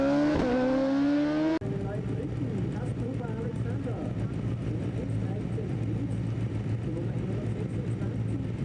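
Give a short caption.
Superbike engine revving hard in long rising and falling sweeps.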